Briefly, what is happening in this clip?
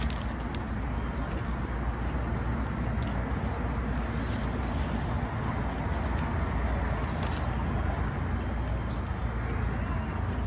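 Steady low rumble of road traffic.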